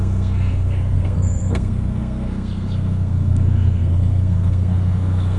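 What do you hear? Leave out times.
GMC Sonoma pickup's engine idling steadily.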